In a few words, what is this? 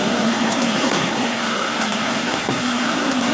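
computer clicks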